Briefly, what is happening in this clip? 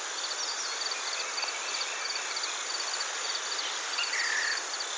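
Crickets and other insects chirping in a steady, fast, pulsing chorus.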